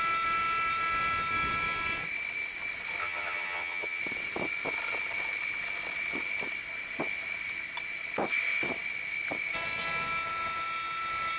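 Milling machine running with a faint, steady whine while a 1/8 inch end mill cuts the shoulders of a heat-treated Damascus steel knife blade. About two seconds in the whine drops away and the cutter gives a scatter of short, sharp ticks, the loudest about eight seconds in. The whine returns near the end.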